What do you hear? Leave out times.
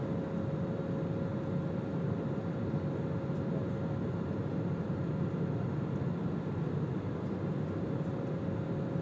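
Steady drone of an airliner cabin with the engines and air system running.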